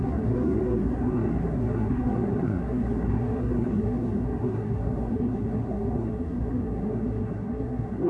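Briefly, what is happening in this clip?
Steady low rumble running without a break.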